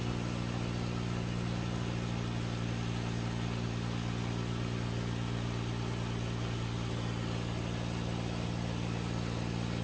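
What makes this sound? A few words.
tractor engine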